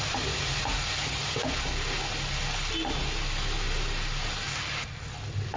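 Drumstick-leaf, egg and green-gram stir-fry sizzling in a steel frying pan while a spatula stirs and scrapes through it, with a few light knocks of the spatula against the pan. The sizzle drops off abruptly about five seconds in.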